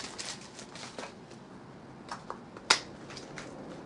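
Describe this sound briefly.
Clear plastic bag crinkling and rustling as a cardboard box is pulled out of it and handled, with a few sharp clicks and taps.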